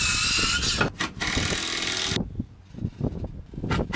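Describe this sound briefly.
Lumber being handled: wooden boards knocking and thudding against each other and the dock many times.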